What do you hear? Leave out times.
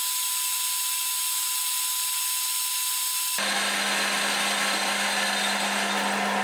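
Small metal lathe running with a steady whine over a hiss.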